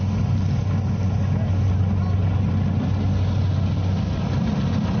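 Kubota DC-70 combine harvester's diesel engine running at a steady, loud hum.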